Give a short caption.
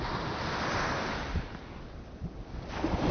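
Small waves washing up on a sandy beach, with wind buffeting the microphone.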